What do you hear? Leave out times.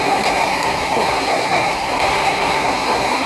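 Steady rushing of a nearby river, an even wash of water noise, with a few faint clicks on top.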